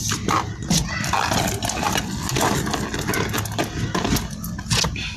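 Scattered sharp clicks and knocks over a steady low hum inside a car.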